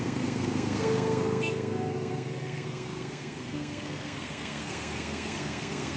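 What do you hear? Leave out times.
Road traffic.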